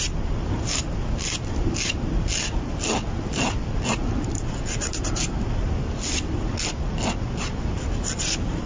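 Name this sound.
nail file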